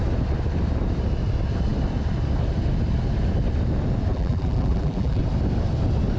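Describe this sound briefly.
BMW R 18's 1,800 cc boxer twin running under way, heavily mixed with wind rushing over the camera's built-in microphone.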